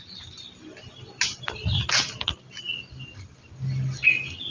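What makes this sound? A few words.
bird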